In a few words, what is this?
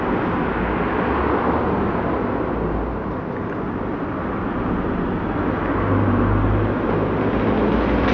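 background noise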